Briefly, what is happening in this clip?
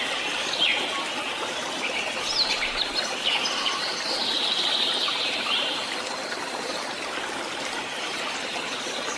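Birds chirping and singing.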